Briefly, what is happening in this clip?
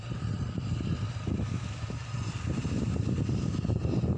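Dredger's engines droning steadily: a deep rumble that rises and falls unevenly, with a faint steady whine above it.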